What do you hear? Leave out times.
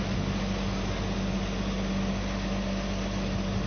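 Truck-mounted borehole drilling rig running under load, its engine and air compressor giving a loud, steady drone with a low hum, as compressed air blows rock dust out of the hole.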